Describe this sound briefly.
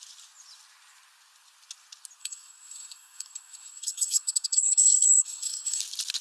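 Great tits at a mesh seed bag: scattered light taps and pecks of beaks and feet on the bag and perches, with a few thin high calls.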